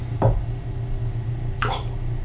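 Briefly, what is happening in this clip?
Tableware clinking lightly.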